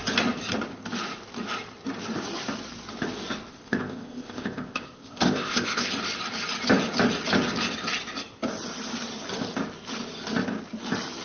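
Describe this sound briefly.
Wire whisk scraping and clinking against a metal pan while a thick dulce de leche mixture is stirred continuously.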